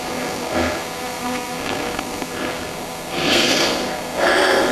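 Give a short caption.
Steady electrical mains hum.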